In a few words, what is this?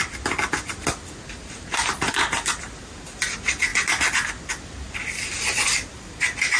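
slime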